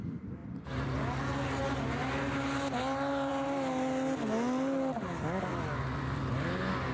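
Snowmobile engine running hard at high revs while the sled carves through deep powder. It comes in about a second in, and its pitch dips twice past the middle as the throttle eases, then climbs back.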